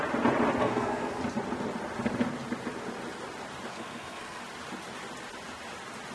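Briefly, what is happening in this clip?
Thunder.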